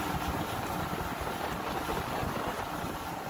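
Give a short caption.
Suzuki outboard motor driving a small fishing boat at speed: a steady engine drone with a whine on top, mixed with wind and rushing water.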